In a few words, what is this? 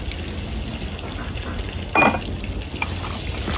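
dishes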